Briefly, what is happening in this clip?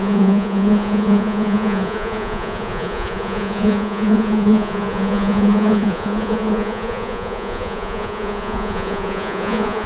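Many honey bees, with a few wasps among them, buzzing around a feeder tray: a steady hum of wings.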